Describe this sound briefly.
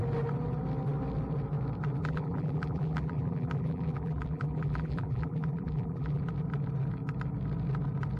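Xiaomi M365 Pro electric scooter.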